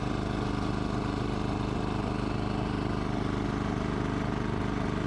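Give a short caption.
Two-stage snowblower's gas engine running steadily at working speed while it throws snow out of the chute.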